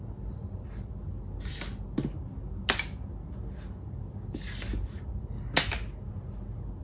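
Plastic makruk (Thai chess) pieces being moved and set down on the board: two sharp clacks about three seconds apart, each preceded by a short scrape or shuffle of the piece.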